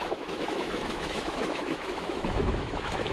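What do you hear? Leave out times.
Water splashing and sloshing as a keepnet heavy with fish is drawn up out of a lake and drains through the mesh.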